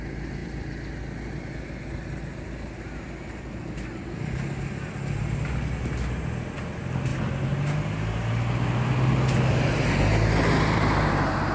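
A car driving past on the road, its engine and tyre noise growing louder through the second half, peaking near the end and then easing off.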